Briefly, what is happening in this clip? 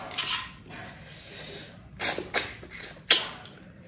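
Close-up eating sounds of small snails in curry being sucked from their shells by mouth: sharp slurps and sucks in quick clusters with short pauses between.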